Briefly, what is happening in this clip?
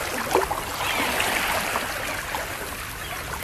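Small waves lapping and splashing at a lakeshore, with a few faint gull calls over the water.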